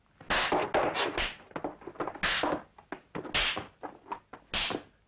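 Sharp strikes of a beating: a quick flurry of about five blows about half a second in, then three single blows roughly a second apart.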